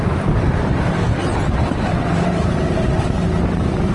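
Racing kart engine running hard at speed, with wind rushing over the microphone; the engine note climbs gently in the second half.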